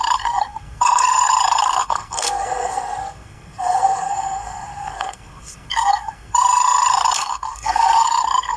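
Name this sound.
toy dog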